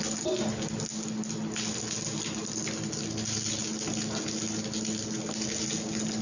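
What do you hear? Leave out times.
Wooden spatula stirring boiled rice in a hot nonstick kadhai.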